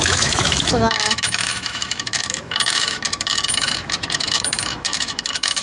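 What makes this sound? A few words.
clinks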